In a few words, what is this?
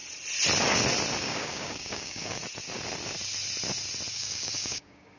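pressure cooker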